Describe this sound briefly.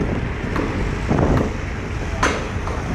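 Street traffic noise: motorcycles and other road vehicles running, in a steady dense roar with a few short sharp clicks.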